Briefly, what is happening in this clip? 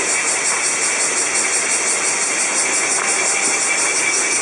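A chorus of cicadas.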